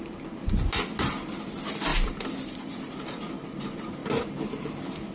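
Metal tin case handled on a table: a few sharp clicks and soft thumps, the loudest about a second in, with another about three quarters of the way through.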